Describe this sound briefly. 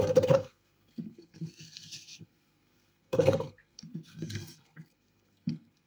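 Chunks of raw apple and carrot dropped by the handful into a tall plastic blender beaker, clattering against the plastic in several bursts.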